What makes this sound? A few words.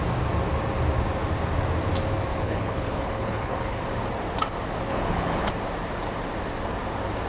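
toy mouse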